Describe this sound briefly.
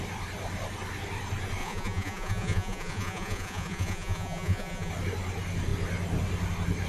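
Steady low droning hum with an even hiss of background noise.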